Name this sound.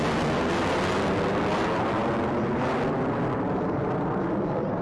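jet engine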